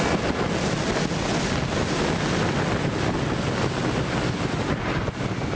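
Onboard sound of a sport motorcycle at speed on a track straight: the engine runs steadily under heavy wind noise on the microphone.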